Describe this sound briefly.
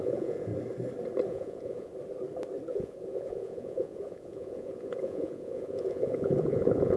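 Underwater sea sound picked up by a submerged camera.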